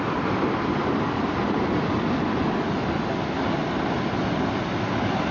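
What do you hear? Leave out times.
Steady rush of falling water from Feather Falls, a tall waterfall plunging down a granite cliff, growing gradually louder.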